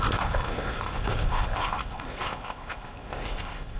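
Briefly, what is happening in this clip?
Plastic lure packaging crinkling and rustling as lures are handled and a blister pack is opened over a plastic tackle box, with scattered sharp clicks and taps of plastic.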